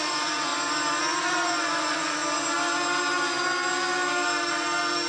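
Flying 3D X6 quadcopter on 5040 propellers hovering: its motors and props give a steady whine whose pitch wavers slightly.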